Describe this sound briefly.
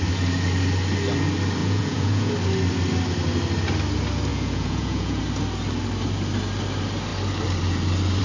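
Heavy diesel engines of a wheel loader and a crawler excavator running under load as they shift landslide mud, the engine note shifting as they work.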